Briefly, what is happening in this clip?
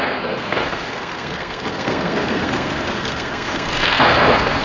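Thunderstorm: a heavy downpour of rain.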